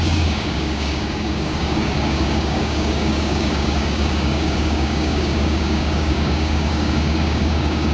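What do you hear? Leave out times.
Scania N94UB single-decker bus's rear-mounted diesel engine running under way, heard from inside the saloon as a steady low drone with road noise.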